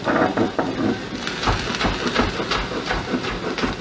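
Chef's knife chopping green onion on a wooden cutting board: a run of quick, uneven taps of the blade striking the board.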